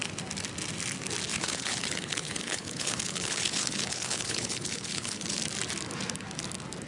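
Thin plastic wrapper crinkling as a packaged bread roll is handled and unwrapped: a dense run of fine crackles.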